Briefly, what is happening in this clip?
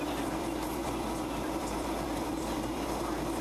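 Steady cabin drone of a Boeing 737-800 in flight, its CFM56-7B engine and the rushing airflow heard from a window seat beside the engine.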